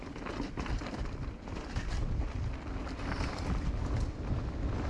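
Enduro mountain bike rolling fast down a dirt trail: tyres rumbling over earth and leaves, the bike rattling and knocking over bumps, with wind buffeting the microphone.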